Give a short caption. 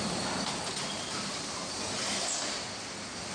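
Automatic carton tape sealer and roller conveyor running, a steady mechanical clatter of belt drives and rollers as cartons are folded and taped.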